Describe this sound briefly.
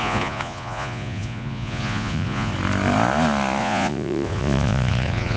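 Enduro dirt-bike engines revving up and down on a dirt course, the pitch rising and falling with the throttle.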